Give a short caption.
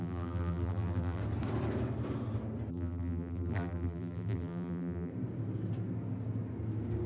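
Montgomery hydraulic elevator ascending, heard from inside the car.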